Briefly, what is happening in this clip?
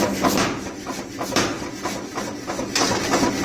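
Mechanical power hammer running with a steady hum and striking in rapid, repeated blows as it forges a red-hot steel bar into a blank for metal-cutting shears.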